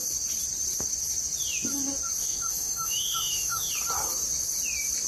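A steady high-pitched insect drone, with birds calling over it: several short falling chirps and, in the middle, a quick run of short notes at about four a second.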